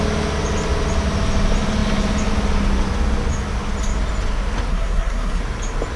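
Diesel campervan driving slowly, heard from inside the cab: a steady low engine and road rumble whose engine hum eases off over the first few seconds, with scattered light ticks.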